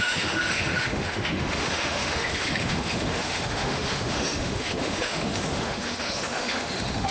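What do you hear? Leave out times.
Volvo excavator with a Gipokombi RC 130 hydraulic grapple working a pile of broken concrete blocks: the diesel engine runs steadily under the clatter and grinding of concrete, with short high metallic squeals from the grapple and scraping steel.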